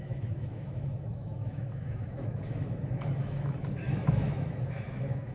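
A steady low hum from background machinery, with a few faint clicks near the middle.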